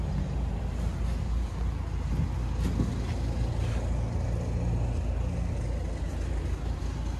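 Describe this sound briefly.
Car noise: a steady engine hum with a hiss over it.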